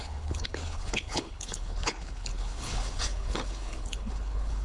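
Close-miked mukbang eating sounds: a metal spoon clicking and scraping in cut beef marrow bones as the marrow is scooped, with irregular sharp clicks throughout over a steady low hum.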